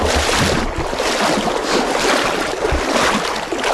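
Legs in chest waders wading through a shallow creek, water sloshing and splashing with each stride, about two strides a second.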